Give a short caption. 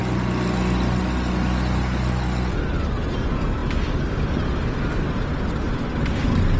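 A boat's motor running with a steady low hum while under way.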